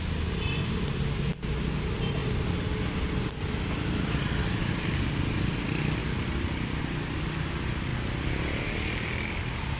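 Steady street traffic: cars, motorcycles and scooters passing with their engines running, broken by two short clicks and drops about one and a half and three and a half seconds in.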